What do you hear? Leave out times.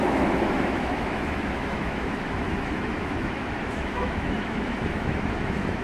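City street ambience: a steady low rumble of traffic.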